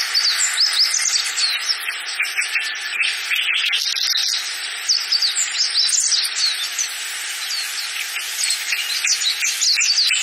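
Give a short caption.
Oriental reed warblers singing, rapid chattering phrases of quick repeated notes that come and go in bouts, over a faint steady background hiss.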